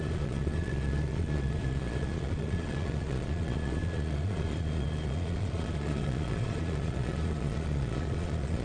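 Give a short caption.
Helicopter in flight heard from inside the cabin: a steady, loud drone of the rotor and engine, with several thin, steady whining tones above it.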